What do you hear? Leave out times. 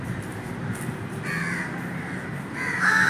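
Crows cawing: short harsh caws in loose runs of three or four.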